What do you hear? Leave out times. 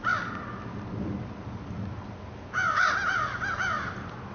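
Crow cawing.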